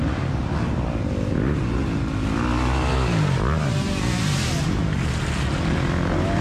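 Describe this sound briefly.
Dirt bike engines revving and shifting as several riders come down the trail and pass, the engine pitch rising and falling over and over.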